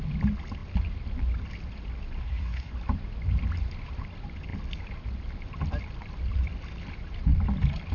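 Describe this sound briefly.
Paddles working water alongside a racing canoe, heard from a camera on the boat: a steady low rumble of water and hull with irregular splashes and a few sharper knocks.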